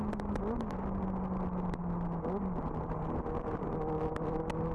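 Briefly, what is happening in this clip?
Benelli 600i's inline-four engine through an aftermarket IXIL exhaust, cruising on light throttle.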